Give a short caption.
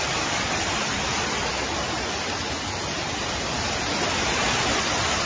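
Floodwater rushing, a steady dense wash of water noise.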